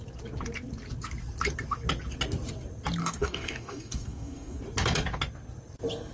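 Silicone spatula stirring cream in a small stainless steel saucepan: scattered wet clicks and light scrapes of the spatula against the pan, with one louder knock about five seconds in.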